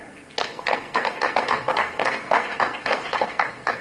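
Scattered hand clapping from a few people in a hall, the claps distinct and irregular, several a second, starting about half a second in.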